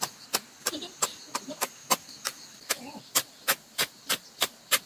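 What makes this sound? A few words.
clicks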